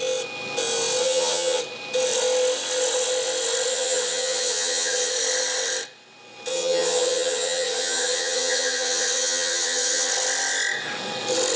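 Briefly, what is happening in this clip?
Wood lathe turning a stabilized wood pen blank, with a hand-held turning tool cutting it: a steady scraping hiss over a steady whine, broken by several short pauses as the tool comes off the wood.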